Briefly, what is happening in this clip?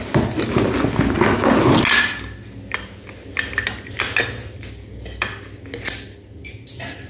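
Scattered clicks, taps and knocks as the plastic parts, cables and plug adapter of a new ring light are handled.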